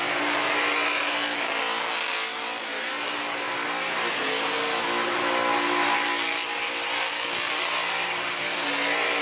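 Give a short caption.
Holden one-tonne ute's V8 held at high revs through a burnout, the spinning rear tyres screeching under the engine.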